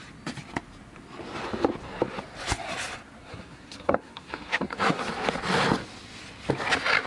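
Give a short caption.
Close handling of a cardboard gift box on a wooden table: irregular light taps, scrapes and rubbing as the lid comes off.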